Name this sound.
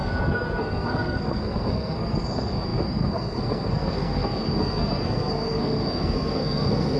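city ambience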